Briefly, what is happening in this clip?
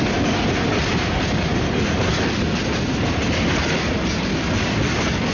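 Freight train of oil tank wagons hauled by an EF210 electric locomotive rolling past, a steady, loud rumble with the wheels clacking over the rail joints.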